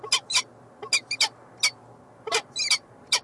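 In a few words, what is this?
peregrine falcon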